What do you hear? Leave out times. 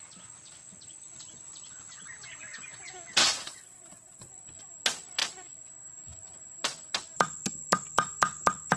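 Forest ambience: insects drone in a steady high whine while birds chirp.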